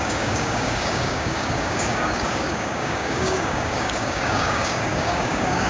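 Steady rushing noise of a river in flood flowing over and past a submerged bridge, with a few short sharp clicks about one and a half, three and four seconds in.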